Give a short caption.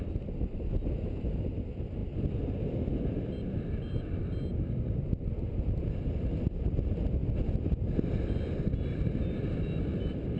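Steady rumbling wind noise from airflow buffeting the microphone of a camera on a paraglider in flight. Faint short high-pitched beeps come and go above it.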